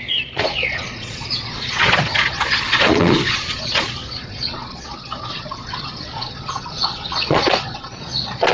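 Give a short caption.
Wooden poles and dry brush being cut and handled with a machete: rustling with several sharp knocks and one heavier thud.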